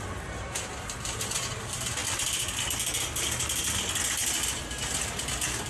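Metal shopping cart being pushed, its wheels rumbling steadily and its wire basket rattling. The rattle grows busier and brighter from about two seconds in.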